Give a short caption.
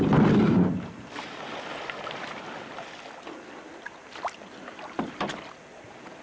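Canoe paddles pulling through the water in surges of splashing and swirling, with scattered sharp knocks from paddles or hulls.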